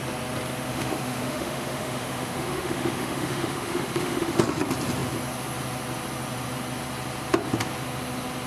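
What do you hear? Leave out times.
CCC/Heil 5000 rear-loader garbage truck running, its engine and hydraulic packer giving a steady hum with a whine that comes and goes.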